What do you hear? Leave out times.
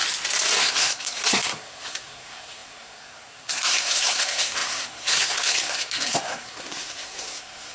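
Tissue paper crinkling and rustling in bursts as it is folded back from a gift box.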